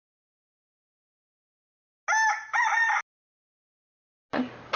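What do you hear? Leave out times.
A rooster crowing: a full crow ending in a long held note.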